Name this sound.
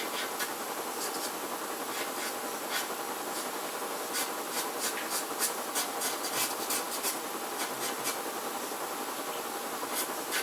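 pastel drawing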